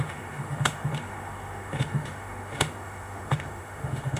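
Plastic keys of a Casio scientific calculator being pressed, a dozen or so short clicks at irregular spacing as a long expression is keyed in.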